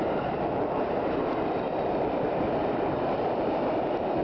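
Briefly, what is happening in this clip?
Electric-hauled passenger train passing close by at speed: a steady loud rush and rumble of coaches and wheels on the rails.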